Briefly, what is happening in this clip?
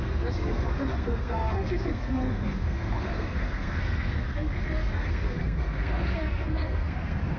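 Busy night-time city street: steady traffic rumble from cars and buses crawling past, with passers-by talking nearby.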